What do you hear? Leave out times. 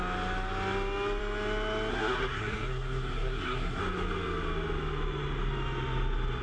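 Formula Mazda race car's two-rotor Mazda rotary engine heard from the car at speed.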